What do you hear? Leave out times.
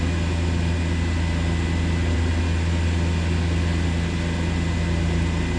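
Steady drone of a helicopter heard from the cabin: an even low hum with a thin, constant high whine over it.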